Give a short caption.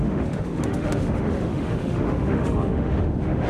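Steady wind buffeting the microphone, a dense low rumble throughout.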